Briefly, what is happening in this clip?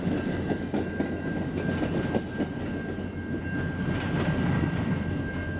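VIA Rail passenger train passing close by, its wheels clacking over the rails.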